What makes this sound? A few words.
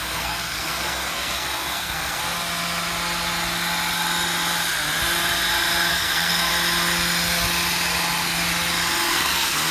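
motor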